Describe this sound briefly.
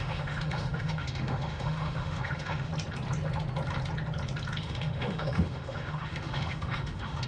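Steady trickling and dripping of water over a continuous low hum.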